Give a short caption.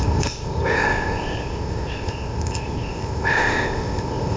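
Knife tip being levered in a split in dry oak heartwood: a soft creak or scrape a couple of times.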